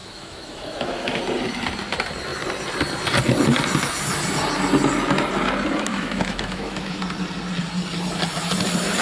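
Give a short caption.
Hornby OO gauge SE&CR Wainwright H Class model tank locomotive running on the layout while it is run in: a steady motor hum with wheels clicking over rail joints.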